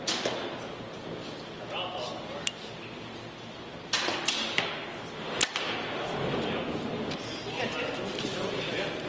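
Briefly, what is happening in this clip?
Compound bows being shot.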